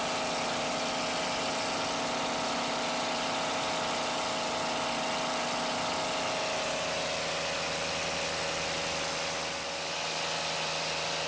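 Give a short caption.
Cabin noise of a small propeller jump plane in the climb: a steady engine and propeller drone with wind rushing in through the open, doorless side.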